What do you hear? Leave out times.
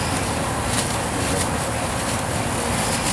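Honeybees buzzing steadily around a colony disturbed as its comb is opened up in a wall cavity.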